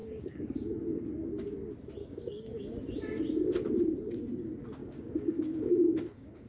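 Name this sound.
pigeon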